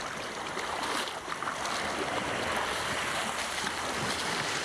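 Small surf waves washing up over sand close to the microphone: a steady hiss of foaming water.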